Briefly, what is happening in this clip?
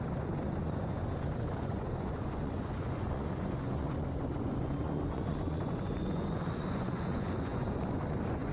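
Sport motorcycle cruising at road speed: heavy wind buffeting on the camera microphone over a steady engine note.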